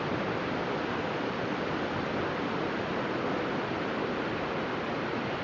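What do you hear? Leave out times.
Surf of small sea waves breaking onto a sandy beach: a steady, continuous rush of water.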